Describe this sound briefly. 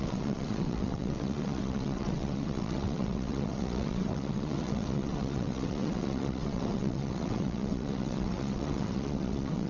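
Motorboat engine running steadily underway, a low, even drone that does not change.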